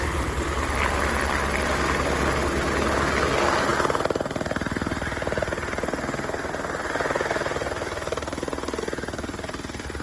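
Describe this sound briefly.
A helicopter flies in close and lands on snow, its rotor and engine loud and steady.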